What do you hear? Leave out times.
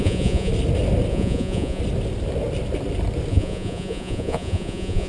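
Mountain bike rolling over a dirt singletrack: a steady low rumble of tyres and bike noise, with a couple of sharp clicks.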